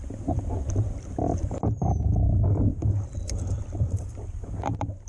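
A hooked largemouth bass splashing and thrashing at the surface beside a small boat, loudest for a couple of seconds near the middle, with a few sharp knocks near the end, over a low wind rumble on the microphone.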